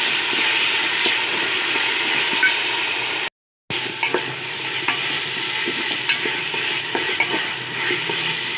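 Soaked, drained rice sizzling as it fries in ghee and browned sugar in a metal pot, with a spatula scraping and stirring it against the pot in scattered ticks. The sound cuts out for a moment about three and a half seconds in; after that the scraping ticks come more often.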